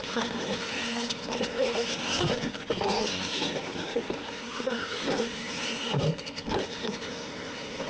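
Radio-controlled monster trucks racing on dirt: the whine of their electric motors and gearboxes, with several sharp knocks as the trucks bounce and land off the ramps.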